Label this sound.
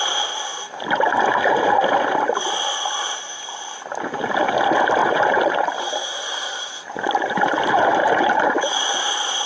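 scuba regulator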